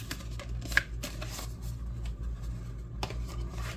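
Trading cards being handled: soft rustling and light clicks of card stock, with a sharper click about a second in and another a little past three seconds.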